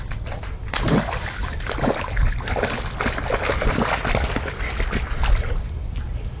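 Dog splashing and pawing in a shallow muddy puddle: irregular wet slaps and sloshes, busiest from about half a second in and easing off near the end.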